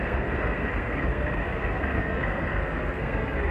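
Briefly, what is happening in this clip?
ICF passenger coach rolling slowly along the track, with a steady rumble of wheels on rail and a steady high whine running through it.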